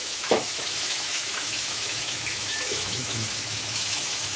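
Fish frying in a pan of hot oil: a steady crackling sizzle, with one brief louder sound about half a second in.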